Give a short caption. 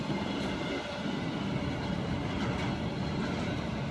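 Empty intermodal double-stack well cars of a freight train rolling past close below, a steady rumble and clatter of wheels on rail with thin high squealing tones from the wheels.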